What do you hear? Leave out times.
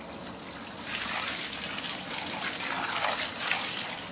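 Garden hose spraying water onto a vinyl projection screen.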